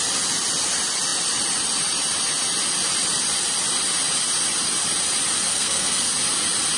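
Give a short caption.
Waterfall pouring into the pool below it: a steady rushing hiss that does not change.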